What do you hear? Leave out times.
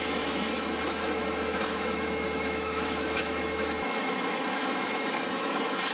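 Veneer composer (veneer core builder) running: a steady mechanical hum with a steady whine over it and scattered light clicks from the machine's feed and jointing parts.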